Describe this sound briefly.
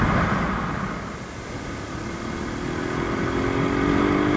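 Rusi Gamma 200 motorcycle engine heard from the saddle while riding, over steady wind and road noise.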